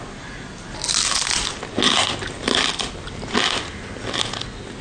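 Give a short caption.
Someone biting into and chewing a crispy deep-fried pepper vada (urad dal fritter).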